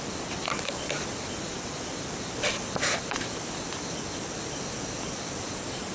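Steady hiss of recording noise, with a few short sharp clicks in two small clusters, about half a second in and again about two and a half seconds in.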